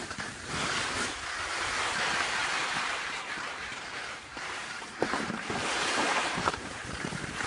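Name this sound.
skiing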